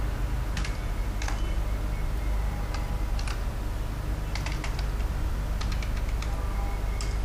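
Computer keyboard keys tapped in short, irregular runs of typing, faint over a steady low hum.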